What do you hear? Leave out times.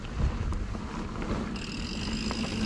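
Mountain bike rolling over a dirt trail: a continuous rumble of knobby tyres with frequent knocks and rattles over bumps.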